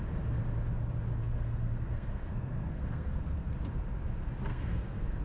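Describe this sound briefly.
Heavy vehicle's engine and tyre noise heard from inside the cab while driving on a wet road: a steady low drone.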